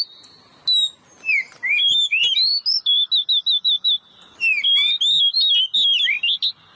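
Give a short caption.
Oriental magpie-robin (kacer) singing loudly.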